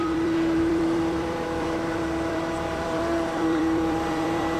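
Heavy equipment engine running steadily, with a high steady whine over an uneven low throb. The pitch shifts slightly about three and a half seconds in.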